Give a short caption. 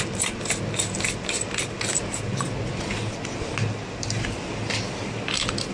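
Many faint, irregular small metallic clicks and light scraping as the metal parts of a Cometa Lynx PCP air rifle regulator are screwed back together by hand, during reassembly before its output pressure is tested.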